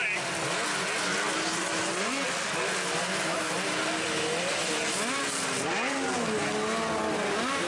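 Several race snowmobiles' two-stroke engines revving up and down as the sleds accelerate and back off over the moguls and jumps. Several pitches rise and fall at once and cross each other, the revving sharpest about five and a half seconds in.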